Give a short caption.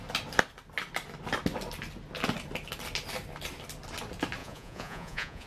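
Cardboard and plastic packaging of a toy blaster box being handled as parts are taken out: an irregular run of crinkles, scrapes and clicks.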